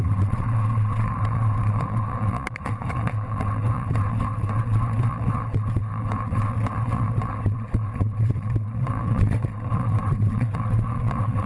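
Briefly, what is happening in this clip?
Steady wind rush and rumble on an action camera's microphone, carried on a road bicycle racing at speed.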